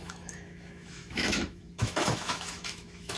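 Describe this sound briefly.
A few knocks and clunks of a hard plastic nail lamp being handled and set down on a table.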